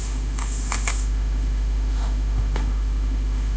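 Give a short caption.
Scattered small clicks and light rustling of handling.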